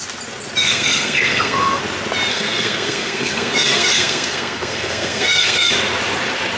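A bird singing: three quick runs of down-slurred chirps, the loudest about three and a half and five and a half seconds in, over a steady background hiss.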